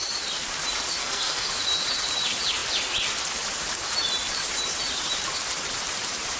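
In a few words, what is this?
rain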